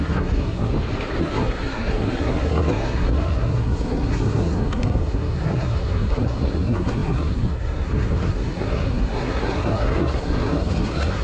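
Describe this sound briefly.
Wind rushing over the microphone of a mountain bike moving fast down a dirt trail, mixed with its knobby tyres rolling over loose dirt; a steady, unbroken rush.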